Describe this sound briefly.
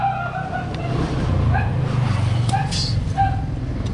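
Scooter tyre being pumped up with a small mini pump.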